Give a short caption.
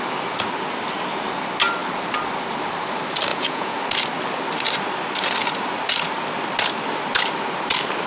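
Metal hoe chopping into stony garden soil.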